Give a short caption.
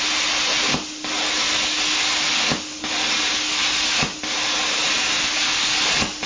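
Bestarc BTC500DP plasma cutter cutting rusty expanded steel mesh: a loud, steady hiss of arc and air with a hum underneath.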